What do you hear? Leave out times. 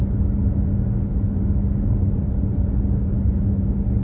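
Steady low rumble of a container ship under way, with a constant droning hum from its engine and machinery.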